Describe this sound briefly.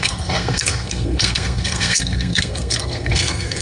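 A person chewing French fries close to the microphone, with wet mouth sounds and small clicks.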